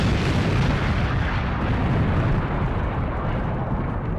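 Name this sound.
explosion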